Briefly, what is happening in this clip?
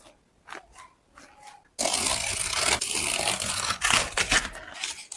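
A knife cuts through the sneaker's upper with a quick run of crackling snips.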